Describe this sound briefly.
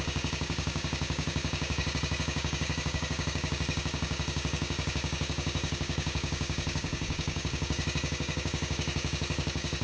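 1954 Matchless G3/LS 350 cc single-cylinder four-stroke engine idling with an even, steady beat of exhaust pulses, running for the first time since being rebuilt after 30 years in pieces.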